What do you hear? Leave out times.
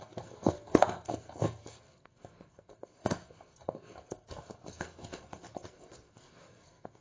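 Knife cutting a small hole through a cardboard panel: irregular spells of scraping and crackling strokes with short pauses between them.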